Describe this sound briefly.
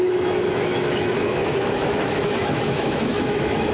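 Empty ethanol tank cars rolling past with a loud rattling clatter and a steady squealing tone from the wheels.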